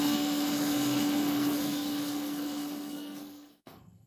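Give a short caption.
Electric air blower feeding a homemade forge, running steadily with a low hum.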